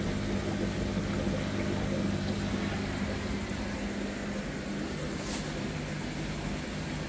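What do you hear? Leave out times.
Aquarium aeration running: a steady electric hum from the air pump and filter under a constant fizz of air bubbles rising through the tank water.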